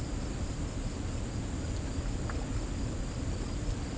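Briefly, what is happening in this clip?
Steady low rush of water churning below a dam spillway, with a thin, steady high insect buzz above it.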